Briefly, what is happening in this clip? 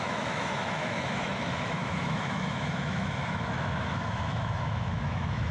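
Delta MD-88's two tail-mounted Pratt & Whitney JT8D turbofans at takeoff thrust during the takeoff roll: a loud, steady jet engine noise.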